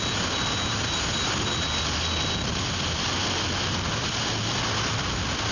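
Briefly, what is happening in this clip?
Steady drone of a jump plane's engine mixed with rushing air.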